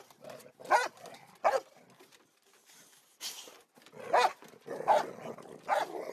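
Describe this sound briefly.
Boxer dogs barking in play.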